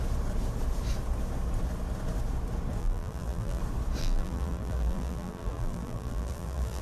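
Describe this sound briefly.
Car cabin sound while driving slowly over packed snow: a steady low engine and tyre rumble.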